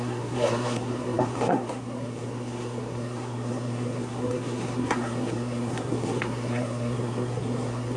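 Steady low electrical hum of room tone, with a few soft clicks and rustles from an old book being taken from a bookcase and handled; the loudest knock comes about one and a half seconds in.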